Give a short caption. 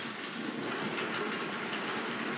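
Steady background hiss with a few light clicks and knocks of handling.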